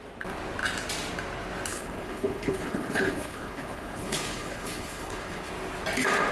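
Hands working on a plastic security-camera housing with a screwdriver: irregular sharp clicks, taps and clatter of plastic parts and metal tool, with the loudest clatter near the end.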